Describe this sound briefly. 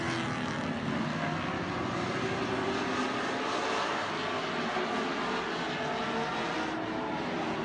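A field of late model stock cars racing around a short oval, their V8 engines rising and falling in pitch as they go through the turns and down the straights.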